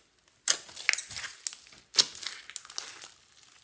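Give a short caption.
Hands squeezing and stretching a large mass of mixed slime studded with foam beads, giving sticky crackling and popping in irregular bursts, with a few short pauses.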